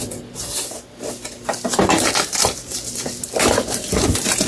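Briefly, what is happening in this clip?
Clear plastic wrap being torn and peeled off a small cardboard product box, crinkling and crackling.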